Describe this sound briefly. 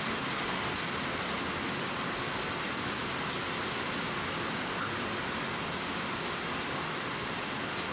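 Steady rain falling, a continuous even hiss of many drops with no let-up.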